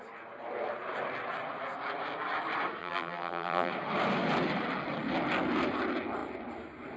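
Jet fighter flying overhead, its engine noise swelling to a peak about four and a half seconds in and then fading as it passes.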